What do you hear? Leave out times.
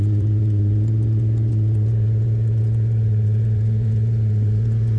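Toyota Camry wagon's engine droning steadily inside the cabin while cruising at about 2,000 rpm; the car is a loud beater.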